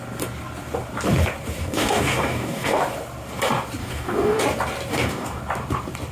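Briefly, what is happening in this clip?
Kittens scrabbling and pouncing on a rustling fabric cat toy, giving scattered taps and scratches, with a few short, low kitten calls.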